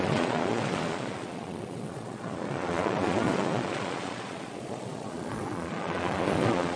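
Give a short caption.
Ocean surf.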